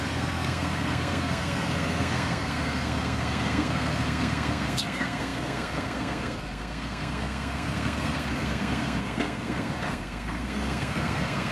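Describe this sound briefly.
Heavy diesel earth-moving machinery running steadily.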